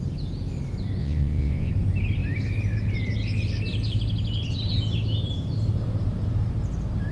Chem. de Molle, Le Chambon-sur-Lignon, France - Around the pond
Nice pond in this village, sounds of nature. Recorded with a Zoom h2n.
France métropolitaine, France, May 2022